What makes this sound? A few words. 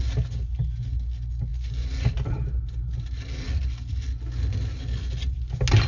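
wire brush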